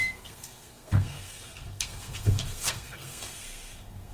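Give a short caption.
Microwave oven running with a steady low hum while heating plastisol, with a few short high beeps and light knocks of bottles and tools being handled on the bench.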